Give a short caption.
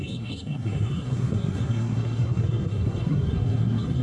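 Several sirens wailing and yelping over one another, their pitch sweeping up and down, as a column of motorcycles rides past with engines running.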